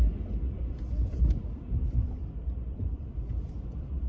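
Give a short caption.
Low rumble of a car driving slowly, heard from inside the car.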